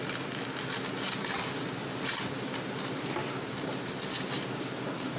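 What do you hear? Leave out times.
A young puppy's paws scrabbling across a disposable puppy training pad: faint, scattered crinkling rustles and scratches, several short ones spread through, over a low steady room hum.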